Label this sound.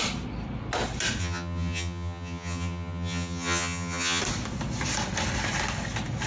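paper coffee filter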